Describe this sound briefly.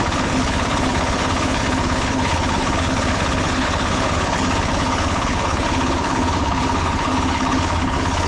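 Engine of a concrete mixer running steadily.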